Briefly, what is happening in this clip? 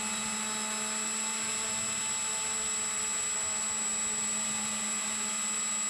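Dynam PBY Catalina RC model's electric motor and propeller running steadily in flight, heard close up from under the wing: a constant hum with a high whine over it and a rush of wind. It cuts in and cuts off abruptly.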